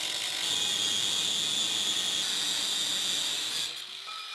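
Angle grinder with a cutoff disc cutting through sheet metal, a loud steady high-pitched grinding. About four seconds in the cut ends and the grinder runs on more quietly.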